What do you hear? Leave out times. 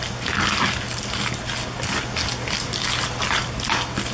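Fork stirring and mashing egg salad in a white ceramic bowl: soft wet squishing and scraping, with a few sharp clinks of the fork against the bowl.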